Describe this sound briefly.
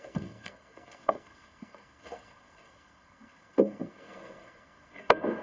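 Rough-sawn lumber boards knocking against each other as they are laid down and shifted on a stack: a few light wooden knocks.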